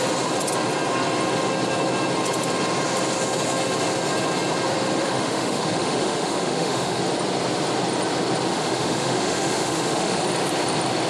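Steady road noise heard inside a car's cabin at motorway speed on a wet road: tyres hissing on the rain-soaked surface over a constant low rumble.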